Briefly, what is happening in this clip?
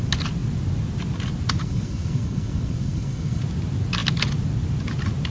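Computer keyboard being typed on in irregular runs of keystrokes with short pauses between, over a steady low hum.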